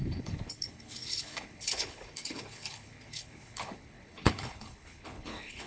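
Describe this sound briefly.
Ice clattering and knocking as it is dug out of a cooler by hand.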